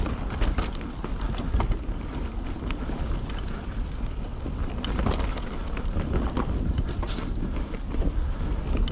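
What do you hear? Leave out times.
Merida One-Sixty mountain bike descending a dirt trail: continuous tyre rumble and wind on the microphone, broken by frequent rattles and knocks of the bike over roots and bumps.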